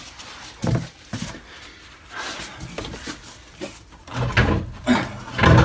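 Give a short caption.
Knocks and scraping of a gearbox casing being shifted by hand against the engine and surrounding metal while it is lined up onto the clutch spline.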